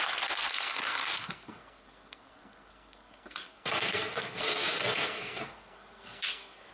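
Hand spice grinder cracking chili flakes: two bursts of fast crackling grinding, each about a second and a half long, followed by a single click near the end.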